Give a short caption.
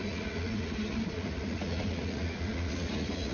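Norfolk Southern coal train's steel coal cars rolling past close by: steady, continuous wheel-on-rail noise from car after car, with a constant hum running through it.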